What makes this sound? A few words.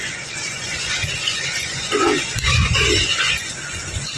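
ladle stirring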